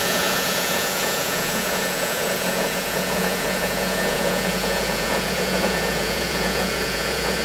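Small press-top blender running steadily with a loud motor noise and a steady hum, grinding dry croutons into breadcrumbs.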